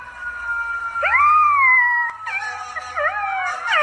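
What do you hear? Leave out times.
Golden retriever puppy howling.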